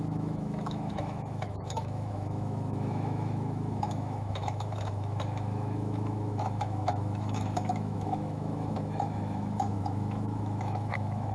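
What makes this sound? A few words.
hand tools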